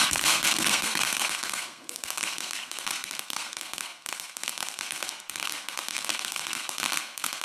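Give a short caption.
Ground fountain firework hissing as it sprays sparks.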